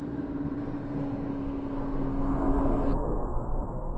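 Motorcycle engine, a Yamaha YZF-R6 inline-four, running steadily at cruising speed under wind rush, heard on the move. The sound grows a little louder, then cuts off about three seconds in.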